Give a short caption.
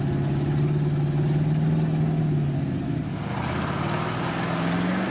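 Lifted mud trucks' engines running loud: first a steady, held engine note.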